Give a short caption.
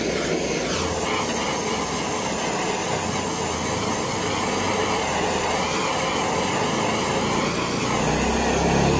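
Handheld gas torch on a gas canister burning with a steady hissing roar, heating a motorcycle exhaust header to turn the metal blue.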